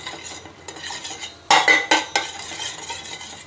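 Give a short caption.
A spoon stirring and scraping in a stainless steel pan of melting, caramelizing sugar, clinking against the pan's sides.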